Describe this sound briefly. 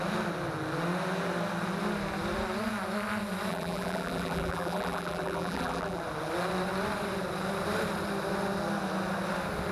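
Freex Skyview quadcopter's motors and propellers whining steadily in flight, the pitch wavering up and down as the drone manoeuvres, picked up by the onboard camera.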